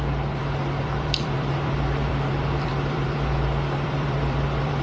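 Steady mechanical hum with a low tone under an even hiss, typical of a fan or air conditioning running in a small room, with one faint click about a second in.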